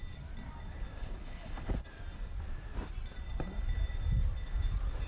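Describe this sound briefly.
Bicycle ridden fast over bumpy grass.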